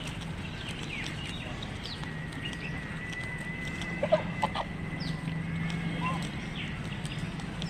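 Farmyard fowl: two short calls close together about halfway through, over a steady low hum and scattered brief high bird chirps.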